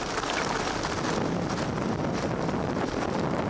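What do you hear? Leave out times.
Wind buffeting the microphone over the rumble of big fat tires rolling fast down a gravel road. Small rattles from the rigid, unsuspended bike and its handlebar camera mount run through it.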